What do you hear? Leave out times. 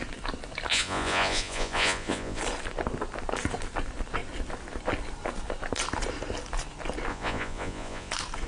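Close-miked eating of soft crepe rolls: bites and chewing, with irregular mouth clicks throughout.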